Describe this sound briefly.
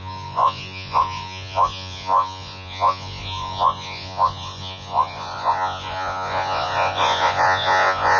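White-breasted waterhen calling.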